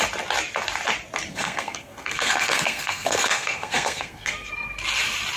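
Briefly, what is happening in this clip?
Clear plastic packet of superabsorbent crystal powder crinkling and rustling in the hand while powder is scooped out of it.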